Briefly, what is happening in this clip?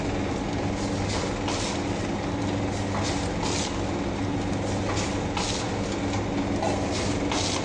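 Automatic vertical pouch packing machine running in production.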